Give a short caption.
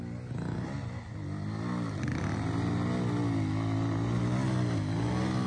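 Dirt bike engines revving, rising and falling in pitch again and again as they are ridden through deep mud, with scattered sharp knocks.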